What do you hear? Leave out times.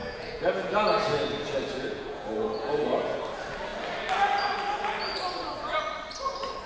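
Basketball game in a gym: the ball bouncing on the hardwood court, with scattered sharp knocks, under indistinct voices of players and spectators echoing in the large hall.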